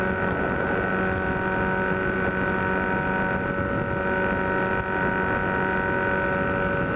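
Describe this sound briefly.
Kawasaki Z1000's inline-four engine running through a 4-into-1 exhaust, holding a steady note at highway cruising speed, with wind noise on the microphone.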